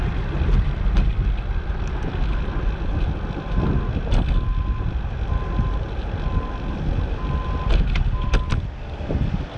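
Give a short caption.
Wind buffeting the microphone of a camera riding on a moving bicycle: a steady low rumble with a few sharp clicks.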